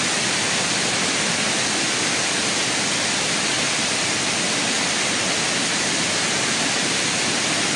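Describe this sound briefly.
Waterfall water cascading over rock terraces: a steady, even rush that does not change.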